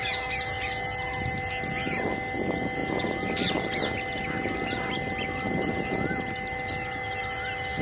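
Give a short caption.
Wild scrubland ambience.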